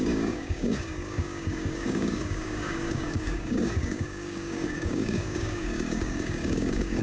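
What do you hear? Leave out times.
Yamaha YZ250 two-stroke dirt bike engine running under way, its pitch rising and falling as the throttle is opened and rolled off over and over.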